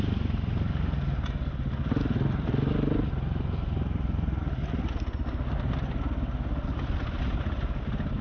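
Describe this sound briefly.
Dual-sport motorcycle engine running steadily as the bike rides a rocky trail.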